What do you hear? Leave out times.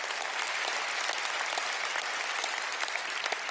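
Congregation applauding: many hands clapping together.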